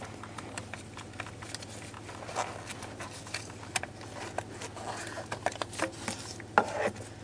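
Scattered light clicks and knocks of a plastic EVAP purge solenoid valve being wiggled loose from its engine mounting and lifted out past hoses by a gloved hand. The clicks get busier in the second half, with the sharpest knock near the end.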